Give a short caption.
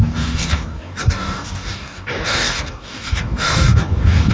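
A person panting hard in irregular breaths, out of breath from climbing a hill path on foot.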